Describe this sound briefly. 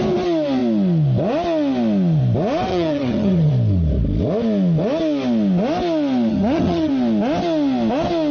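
Suzuki GSX-R1000 inline-four through a Racefit aftermarket exhaust, revved in a long run of quick throttle blips. Each blip rises sharply and drops back toward idle.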